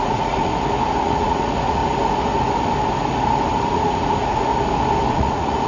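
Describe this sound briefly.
Cabin noise of a Siemens C651 metro train running at speed: a steady rumble from wheels and rails, with a whine from its GTO-VVVF traction equipment that slowly falls in pitch.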